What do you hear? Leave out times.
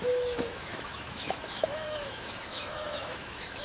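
Birds calling.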